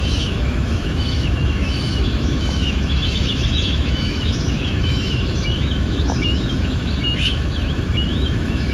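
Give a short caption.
Small birds chirping: many short, quick calls come one after another over a steady low background rumble.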